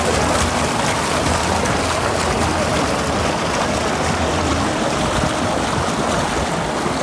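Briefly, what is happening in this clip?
Water running steadily down a narrow stone-lined channel and spilling over a small step.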